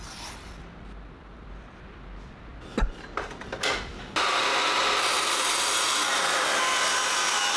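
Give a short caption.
A couple of sharp knocks.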